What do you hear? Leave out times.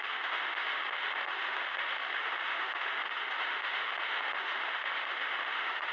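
Steady, thin hiss peppered with irregular crackles and pops: the surface noise of an aged recording, like a worn record or old film soundtrack.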